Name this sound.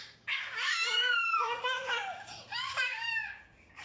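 child laughter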